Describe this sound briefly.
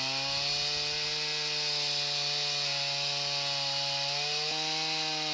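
Two-stroke chainsaw held at full throttle, ripping lengthwise along a log to mill lumber. The steady engine note sags and recovers a few times as the chain loads up in the cut.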